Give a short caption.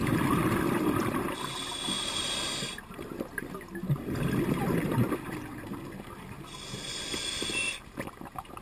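Scuba regulator breathing, heard underwater: a hissing inhale through the demand valve.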